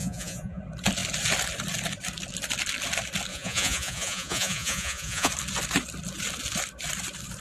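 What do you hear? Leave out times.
Clear plastic parcel wrapping crinkling and rustling as it is handled and pulled open, with scissors snipping through the plastic.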